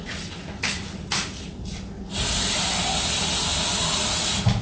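Kitchen tap running for about two seconds, starting about two seconds in and cutting off suddenly, as water is run into a glass; a short thump as it stops.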